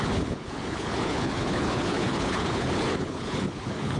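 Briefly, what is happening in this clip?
Rushing floodwater of a river in spate, a steady loud noise of running water with wind buffeting the microphone.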